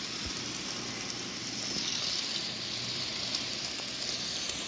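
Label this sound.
model train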